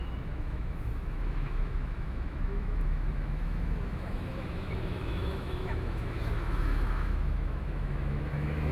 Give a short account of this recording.
Walking on the road （ Linsen N. Rd.）, Traffic Sound, Binaural recordings, Zoom H4n + Soundman OKM II